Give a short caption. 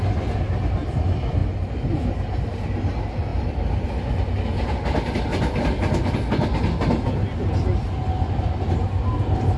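Running noise inside a moving double-decker passenger railway car: a steady low rumble of wheels on the track.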